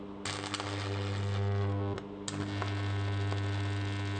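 Electric arc between the two rods of a carbon arc torch, powered by an AC arc welder through a rectifier. It is struck about half a second in and buzzes loudly over a low mains hum, goes out for a moment around the middle and is struck again. The welder's transformer hums steadily throughout.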